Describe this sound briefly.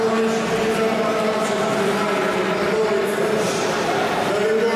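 A man's voice over a public-address system in a large echoing hall, drawing out long held syllables.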